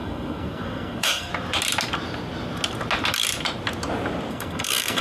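Hand ratchet with a 14 mm socket and extension clicking in several short runs, starting about a second in, as the nut on the rear shock's top mount bolt is backed off.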